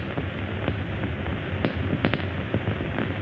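Steady hiss of an old film soundtrack, with a few faint scattered clicks.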